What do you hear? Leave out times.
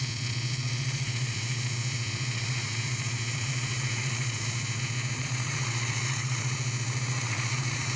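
TIG welding arc, with the torch fed by hand with filler rod along a joint on a polished metal tube. It gives a steady, unbroken buzz with a hiss over it.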